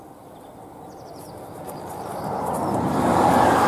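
Steam locomotive hauling a passenger train past, its exhaust and running noise swelling to a peak about three and a half seconds in.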